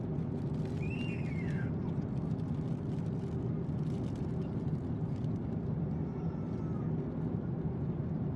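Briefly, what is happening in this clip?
Steady cabin noise of an Airbus A350-900 in flight: an even low rumble and rush of engines and airflow.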